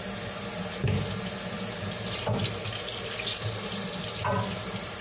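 Kitchen faucet running steadily into a stainless steel sink while a raw turkey is rinsed under it. Three brief handling sounds break through: about a second in, midway, and near the end.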